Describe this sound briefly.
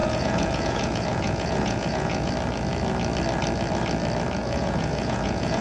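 Milling machine running steadily while its cutter mills a helical groove in a metal workpiece.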